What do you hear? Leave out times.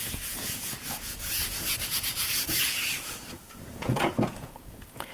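A round hand burnisher rubbing back and forth over the back of a sheet of mixed-media paper laid on a gel printing plate, a scratchy, papery rubbing that presses the sheet down to pick up the paint and type underneath.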